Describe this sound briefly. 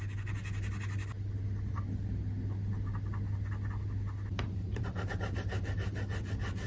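Faber-Castell colored pencil scratching across paper in stretches of quick shading strokes.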